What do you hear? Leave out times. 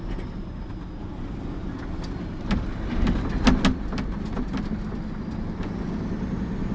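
Mercedes-Benz mixer truck's diesel engine running, heard from inside the cab, with scattered knocks and rattles.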